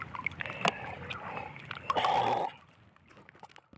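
Sea water sloshing and splashing around people wading chest-deep, with scattered small clicks and splashes. A louder rush of water noise comes about two seconds in and cuts off suddenly, after which it is much quieter.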